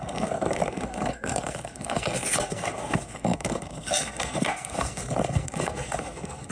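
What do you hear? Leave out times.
Paperboard card box being opened by hand: fingers scraping and prying at the glued top flap.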